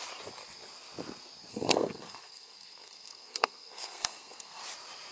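Insects chirping in a steady high-pitched chorus from the wooded shore. About two seconds in comes a short, louder rustling thump, and a few sharp ticks follow later.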